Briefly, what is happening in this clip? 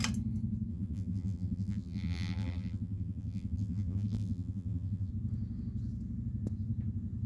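1994 Encon 36-inch ceiling fan running with a steady low motor hum that pulses evenly.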